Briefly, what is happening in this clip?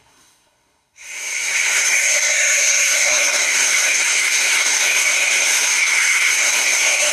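A circular saw spins up and cuts through a black plastic ventilation duct in two passes, stopping between them.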